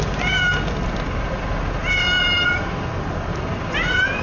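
A cat meowing three times, about two seconds apart, the middle call the longest. A sudden louder burst of noise cuts in at the very end.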